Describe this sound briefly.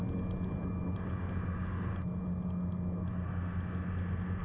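Truck engine and road noise heard inside the cab: a steady low drone while cruising at highway speed.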